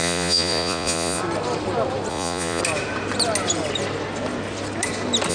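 A fencer's short shout right at the start, then scattered sharp clicks and knocks of footwork and gear on the fencing piste, with a couple of brief high beeps, over a steady murmur of voices in the hall.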